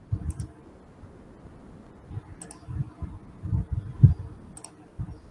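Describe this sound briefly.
Irregular clicks and soft low thumps from handling a computer's mouse and keyboard, picked up by the computer's microphone over a faint steady hum.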